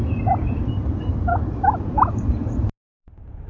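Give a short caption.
Wild turkeys giving five or six short calls in quick succession, over a steady low rumble.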